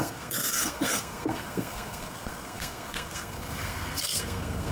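A person coughing a couple of times, followed by two sharp clicks and a short breathy hiss.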